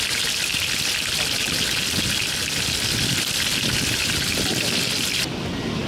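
Hot oil sizzling hard around a large masala-coated fish deep-frying in an iron kadai, a dense crackling hiss. It cuts off abruptly about five seconds in, leaving a quieter, steady low outdoor noise.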